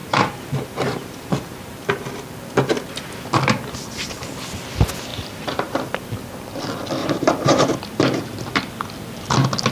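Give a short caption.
Chewing of a sugar-coated sour gummy candy, with irregular clicks and knocks throughout.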